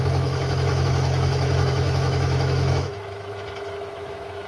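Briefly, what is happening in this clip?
Lathe with a belt-driven milling attachment and its electric motor running while a cutter mills a slot in a metal socket tool. It gives a steady machine hum with continuous cutting noise, and the sound changes abruptly a few times.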